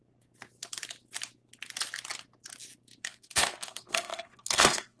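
Foil wrapper of an Upper Deck Trilogy hockey card pack being crinkled and torn open by hand: a run of irregular crackles starting about half a second in, loudest near the end.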